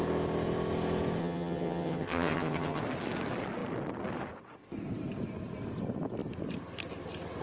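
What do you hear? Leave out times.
Small motor scooter engine running while riding, with wind and road noise. The sound changes abruptly several times along the way, as at cuts between shots.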